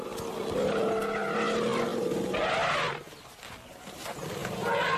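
African elephants calling in a scuffle: a long, fairly steady call for about two and a half seconds that ends in a louder, harsher blast, then a shorter call that bends in pitch near the end.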